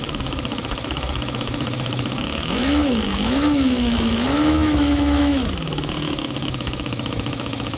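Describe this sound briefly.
Saito FA-120S four-stroke glow engine turning a propeller on a test stand, freshly rebuilt with new ball bearings and on its first run.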